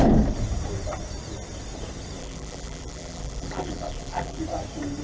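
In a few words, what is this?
knocks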